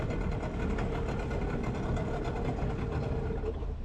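Small outboard motor driving an inflatable boat at low throttle: a steady drone with a held mid-pitched tone over a low rumble. Near the end the tone stops and the motor falls away, leaving a wind-like hiss.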